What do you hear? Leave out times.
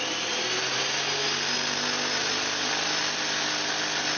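Graco Magnum X7 airless paint sprayer's electric pump running steadily, pushing water through the hose and spray gun into a bucket with a steady hiss. This is the sprayer being flushed with water to check for leaks before priming with paint.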